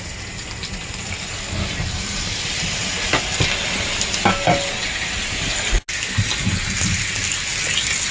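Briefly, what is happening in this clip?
T-bone steaks sizzling in melted butter on a ridged nonstick grill pan, a steady hissing sizzle.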